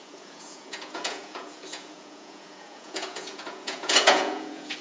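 Pry bar forced into the edge of a locked metal safety locker's door: scattered metal clicks and knocks as it is levered, then a loud burst of metal-on-metal scraping with a ringing tone about four seconds in.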